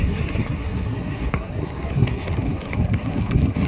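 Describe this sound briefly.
Bicycle riding over a dirt track: tyres rumbling on rough ground with clicks and rattles from the bike.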